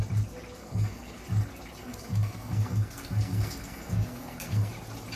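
Irregular low thumps, about two a second, with light clinks and scrapes of a spoon serving food from a frying pan onto a plate.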